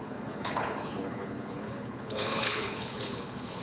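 Hands handling leaves and a plastic bag: a short sharp snip or tap just under a second in, then a rustle lasting about a second, over a steady low hum.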